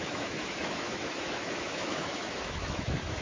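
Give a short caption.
Heavy typhoon rain pouring down, a steady dense hiss.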